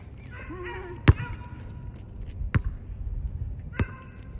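Three sharp knocks about a second and a half apart, the first the loudest, over a low background rumble.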